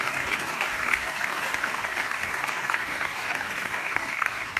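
Audience applauding, the clapping thinning out at the very end.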